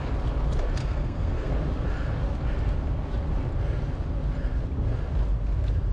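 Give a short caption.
A bicycle ridden along a paved trail: steady wind and road rumble on the microphone, with scattered short clicks and rattles throughout.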